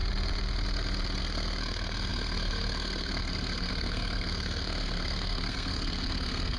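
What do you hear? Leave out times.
Turbocharged 1961 Jeep CJ5 134 ci F-head four-cylinder idling just after starting.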